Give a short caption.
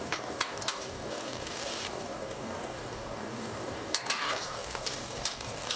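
Fried eggs and meat patties sizzling and crackling on a flat-top steel griddle. A metal spatula scrapes and clicks against the griddle plate now and then.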